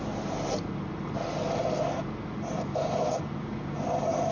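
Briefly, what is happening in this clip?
Compass pencil lead scratching across paper as the compass is swung round to draw a circle, in four separate strokes.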